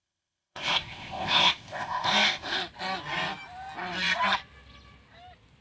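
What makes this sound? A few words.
goose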